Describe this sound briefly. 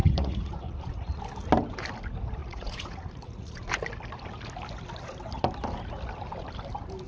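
Stand-up paddleboard paddle strokes: the blade dipping and pulling through river water.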